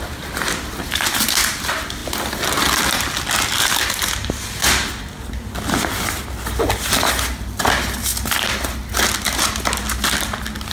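Clear plastic bags crinkling in irregular bursts as they are handled and packed into a backpack, with the backpack's fabric rustling.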